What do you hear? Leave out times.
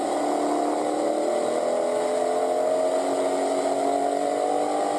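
Pure stock race car's engine running hard at racing speed, heard from inside the caged cockpit.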